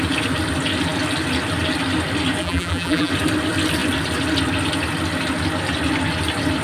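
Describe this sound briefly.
Meat slices shallow-frying in a little oil in a stainless steel wok, sizzling and crackling steadily.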